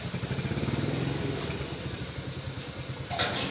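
Small engine idling steadily with a low, pulsing rumble. A brief higher rasping sound comes near the end.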